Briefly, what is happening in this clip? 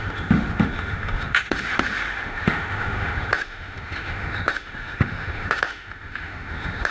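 Gunfire in rapid bursts of sharp cracks.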